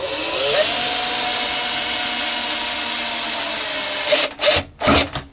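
Cordless drill spinning up with a rising whine, then a steady whir as it drills into plywood, for about four and a half seconds before it stops. A few short knocks follow near the end.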